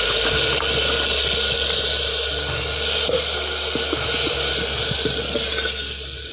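Soaked red chilli masala paste sizzling in hot oil in a stainless steel pot, just added to a mustard-seed and clove tempering; it is the paste starting to fry. The sizzle is loud at first and slowly eases, with a few light clinks of the steel ladle against the pot.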